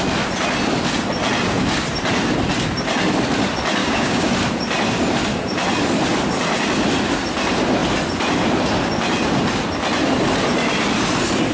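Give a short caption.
Double-stack intermodal freight train passing at speed: steel wheels on rail make a steady loud rumble, with the well cars rattling and irregular clicks and knocks from the wheels.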